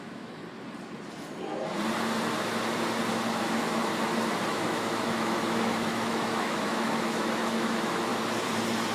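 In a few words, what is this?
subway train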